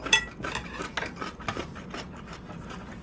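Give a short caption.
Eating utensils clinking and scraping against a dish, in a run of small clicks.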